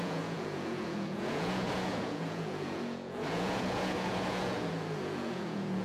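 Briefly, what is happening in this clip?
Performance car's engine revved hard at a standstill through a much-modified aftermarket exhaust: two long, loud revs, held high and wavering.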